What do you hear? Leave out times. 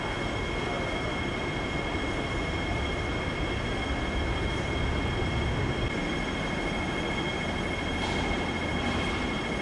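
Airport people-mover train running.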